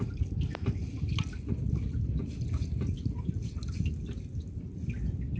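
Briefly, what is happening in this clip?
Water dripping and splashing off a fine nylon gill net as it is hauled hand over hand into a boat.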